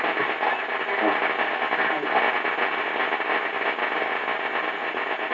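A 1940 Philco 40-180 console tube radio playing through its loudspeaker: a steady hiss of static with a faint broadcast voice in it.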